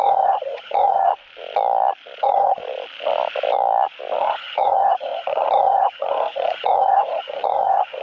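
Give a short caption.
Truncate-snouted burrowing frog (Glyphoglossus molossus) giving its mating call.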